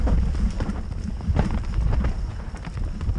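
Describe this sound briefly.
Mountain bike descending a rough dirt trail, heard from a helmet-mounted camera. Wind buffets the microphone over a steady rumble from the tyres. The bike's chain and frame give off many irregular clattering knocks as it hits roots and bumps.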